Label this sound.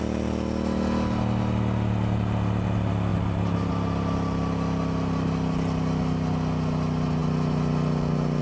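motorcycle engine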